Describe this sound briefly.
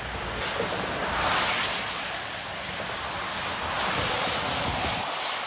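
Wind rushing over the phone microphone, mixed with the hiss of tyres on the wet motorway.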